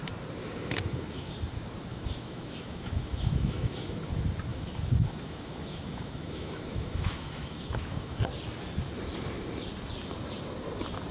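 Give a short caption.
A horse grazing on pasture.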